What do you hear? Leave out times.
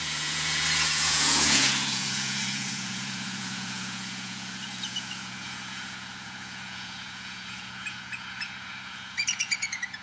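A pair of bald eagles calling.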